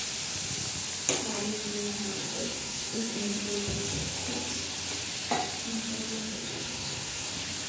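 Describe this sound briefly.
Gujiya deep-frying in hot oil in a kadai, a steady sizzle as they are turned with a wire skimmer.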